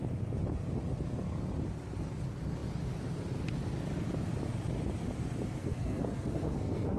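Wind buffeting the microphone of a camera carried on a moving motorcycle, a loud steady rush with motorcycle engine and road noise beneath it.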